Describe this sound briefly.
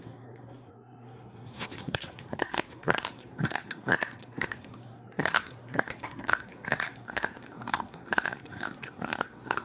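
Uncooked rice grains crunched between the teeth close to the microphone.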